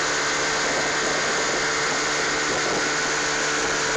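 Boat's outboard motor running steadily at speed, over a constant rush of water from the wake.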